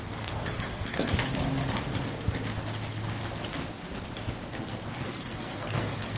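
Hoofbeats of a loping horse on soft arena dirt: irregular soft thuds and clicks. A steady low hum runs underneath and grows louder about six seconds in.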